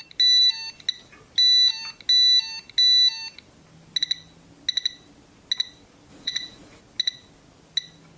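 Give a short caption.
Piezo buzzer of an Arduino gas-sensor alarm beeping, set off by acetone vapour.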